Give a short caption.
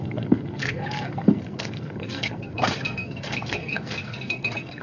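Stadium crowd noise from an archive football match broadcast.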